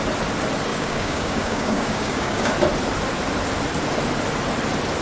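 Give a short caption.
Steady rainfall, an even hiss of water with a few louder single drop hits now and then.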